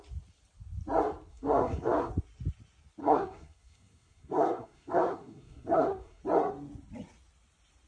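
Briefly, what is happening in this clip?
A Cane Corso barking over and over, in quick runs of several deep barks separated by short pauses.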